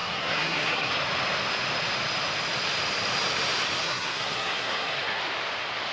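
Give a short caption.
Four-engine Boeing 747 freighter landing and rolling out.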